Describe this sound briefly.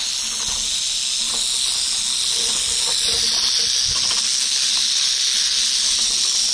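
Timber rattlesnake rattling its tail in a continuous high buzz.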